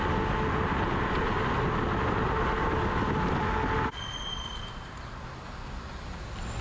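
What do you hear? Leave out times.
Wind rushing over the microphone of a body-mounted camera while riding an electric scooter.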